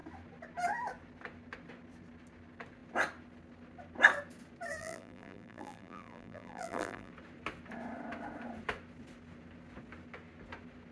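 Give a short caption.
A litter of F1B mini Bernedoodle puppies at play, giving scattered short yips and whimpers and a brief low growl, with small clicks from paws and toys.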